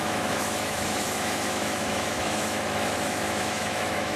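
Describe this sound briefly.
Fire engine running steadily at constant speed, driving its water pump to supply a hose in use.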